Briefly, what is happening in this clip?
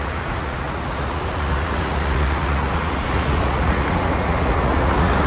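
Vehicle noise in the background, a steady rumbling hiss that slowly swells louder, as of a vehicle approaching.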